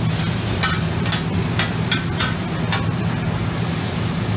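Metal spatulas scraping and clacking on a flat-top griddle as beef and vegetables are tossed and stirred, over a light sizzle. A run of sharp scrapes comes in the first three seconds, then fewer, with a steady low hum underneath.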